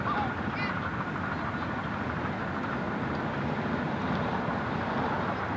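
Steady outdoor background noise, an even dull hiss with no clear single event.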